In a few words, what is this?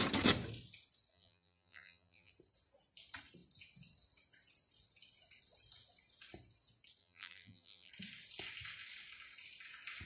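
kitten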